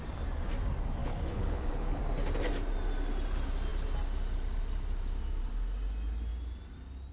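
City bus driving past close by: a deep engine rumble with road noise and a faint whine that dips and rises in pitch, one knock a little under two and a half seconds in, then the sound fades away near the end.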